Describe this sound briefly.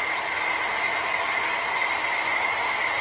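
An HO scale model diesel switcher and its freight cars running past on the track, making a steady high whine.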